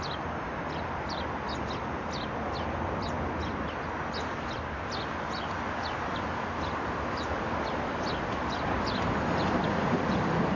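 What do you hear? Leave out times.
Small birds chirping over a steady hum of city traffic.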